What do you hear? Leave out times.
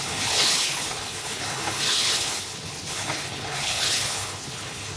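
Chicken pieces sizzling in hot oil and spice masala in a steel pot as they are stirred and turned with a metal spatula.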